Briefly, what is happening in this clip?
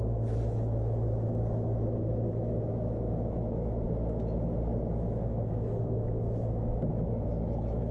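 Steady low rumble with a constant hum underneath.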